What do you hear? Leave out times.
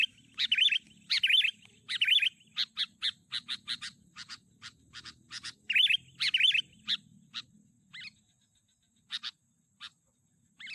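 Sooty-headed bulbul singing.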